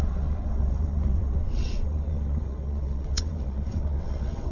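Steady low vehicle rumble heard from inside a car cabin, with a short hiss about two seconds in and a single sharp click a little later.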